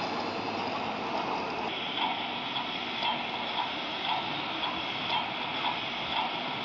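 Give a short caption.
Model railway train running on the layout.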